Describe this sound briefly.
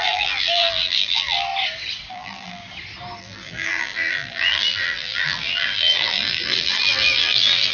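Many small birds chirping and calling at once in a busy outdoor chorus.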